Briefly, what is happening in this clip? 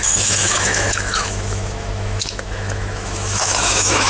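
Flaky freezer frost crunching as it is scraped off the icy freezer wall, a run of crisp crackles and scratchy bursts that come and go irregularly. A faint steady low hum sits underneath.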